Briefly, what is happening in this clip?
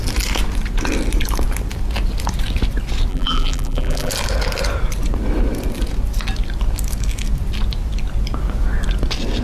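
A person biting and chewing red prawns, with the crackle of prawn shells being pulled apart by hand: many small wet clicks and crunches.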